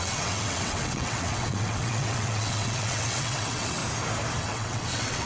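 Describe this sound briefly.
Freight train of hopper cars rolling past: a steady rumble and clatter of steel wheels on the rails.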